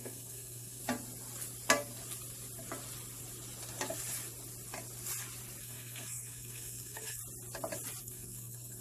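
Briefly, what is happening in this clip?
Wooden spatula knocking and scraping against a stainless-steel pan in irregular clatters while ground pork and bitter gourd are stir-fried, over faint sizzling and a steady low hum.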